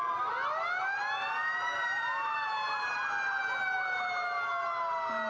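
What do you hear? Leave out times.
Sirens of several parade fire trucks and emergency vehicles sounding at once: overlapping wails and rapid yelps.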